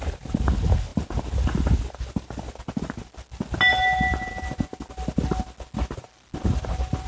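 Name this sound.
footsteps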